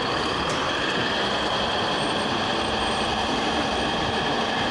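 Steady electric whine and mechanical hum of a radio-controlled scale Liebherr crawler dozer's drive as it pushes soil, over the dense murmur of a busy exhibition hall.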